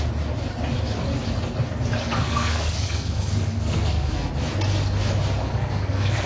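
Water running and splashing as a person washes for the major ablution (ghusl), with the flow swelling and easing.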